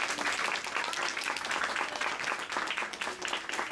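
Audience applauding: many hands clapping steadily at the end of a performance.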